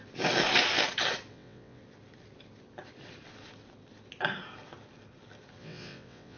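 A woman blowing her nose into a paper napkin: one long blow of about a second, then a shorter one about three seconds later. Her nose is running from the heat of the hot food.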